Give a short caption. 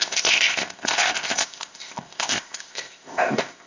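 Cellophane wrapper of a baseball card cello pack crinkling and tearing as it is opened by hand.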